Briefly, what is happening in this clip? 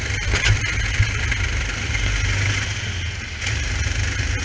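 Racing kart engine running hard at speed, heard from on board the kart, easing off briefly a few times, as for corners, and picking up again.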